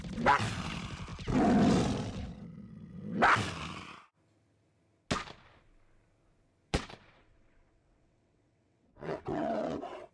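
Small dog barking and growling in loud bursts. Two sharp, single bangs come in the middle, then one more short burst of barking near the end.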